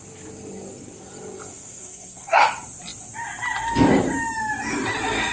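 A rooster crowing: one long crow of about three seconds, starting about three seconds in, after a brief loud noise about two seconds in.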